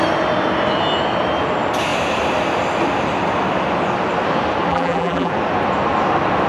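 Steady rumble and hiss of an Amtrak train standing at the station platform. A high hiss cuts off suddenly about one and a half seconds in.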